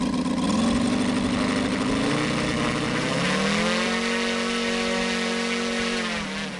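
RCS 215 model-aircraft radial engine running on a test stand with a wooden propeller. It runs steadily, is throttled up about two and a half to three and a half seconds in and held at the higher speed, then eased back near the end, dropping in pitch and level.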